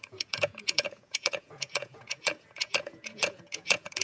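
Quick, uneven metallic clicking, several clicks a second, as a hand tool is worked back and forth on the drive-end nut of a Tata Sumo starter motor.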